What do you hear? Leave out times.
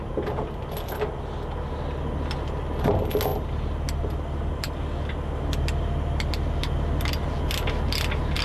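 A truck engine idling steadily, with scattered metal clanks and knocks of tie-down work.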